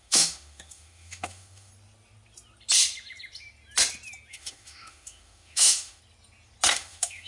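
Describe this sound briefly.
A hatchet chopping a dry log, splitting wood for a samovar fire.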